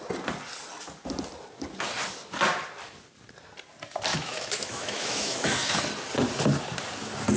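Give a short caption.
IKEA flat-pack desk panels being handled and fitted together: wooden boards knocking and thudding, with stretches of scraping and rubbing as parts slide against each other.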